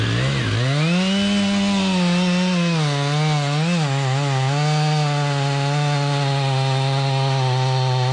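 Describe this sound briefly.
Chainsaw running at high revs while cutting wood.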